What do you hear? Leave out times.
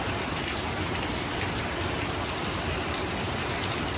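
Steady rain falling, a continuous even hiss with many fine drop ticks.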